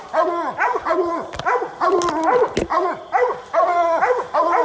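Coonhounds barking treed at a raccoon, a steady run of barks about three a second. A sharp crack sounds about two and a half seconds in.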